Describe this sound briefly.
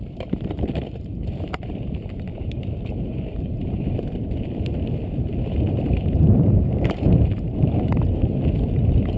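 Mountain bike descending a dirt trail at speed: wind rushing over the action camera's microphone together with the tyres rumbling over the ground, with occasional sharp knocks from bumps.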